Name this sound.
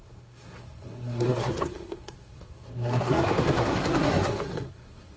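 sewing machine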